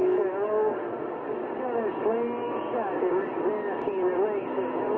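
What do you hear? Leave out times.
CB radio receiving long-distance skip on channel 28: garbled, overlapping voices of distant stations over band noise.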